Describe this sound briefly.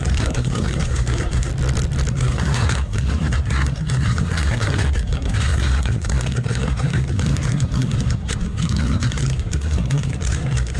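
Bicycle rattling over cobblestones: a steady low rumble packed with rapid clicks and jolts that never lets up.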